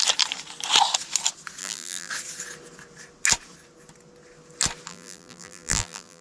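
Orange plastic waterproof match case being unscrewed and handled with small clicks and rustles, then three short, sharp scratches about a second apart as a safety match is struck on the case's striker.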